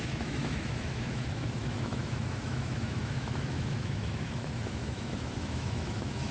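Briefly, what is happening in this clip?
Small motorcycle engines of passing tricycles (motorcycles with sidecars) running over a steady hiss of heavy rain on a wet street.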